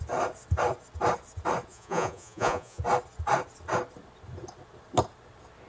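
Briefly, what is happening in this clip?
A small metal camp stove being worked by hand.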